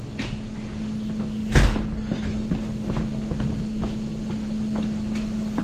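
A single heavy thump about two seconds in, over a steady low hum, with scattered light knocks and clicks.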